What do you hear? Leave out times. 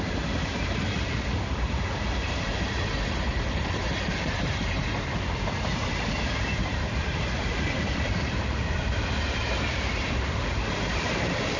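Freight cars of a long CSX train rolling steadily past, steel wheels running on the rails, with a faint high steady whine over the rumble.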